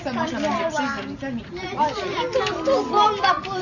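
Several young children talking at once, their high voices overlapping into a busy chatter with no single speaker standing out.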